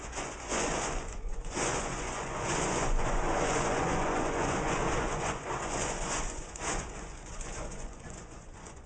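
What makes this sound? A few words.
sewing machine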